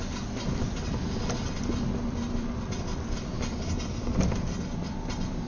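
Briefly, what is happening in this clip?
Interior ride noise of a BKM 321 trolleybus under way: road rumble and rattles with a steady low electric hum from the traction drive.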